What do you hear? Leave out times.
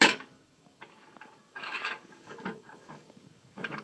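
Cast iron wood stove parts being handled: a metal door panel scraping and clanking against the stove body in several short bursts.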